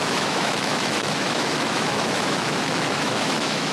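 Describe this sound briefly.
Motorcycle running steadily at speed, its engine note under a loud, steady rush of wind on the microphone.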